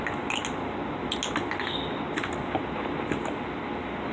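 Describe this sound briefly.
Quick, irregular clicking and tapping of game controls during play.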